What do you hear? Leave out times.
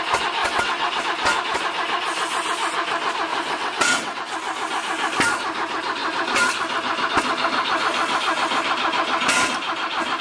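BMW E21's four-cylinder engine being cranked over on the starter without catching, a steady rhythmic churn broken by a few sharp pops from the exhaust. It sounds like it wants to fire but won't run, with unburnt mixture firing out of the tailpipe after the distributor plug wires were rearranged.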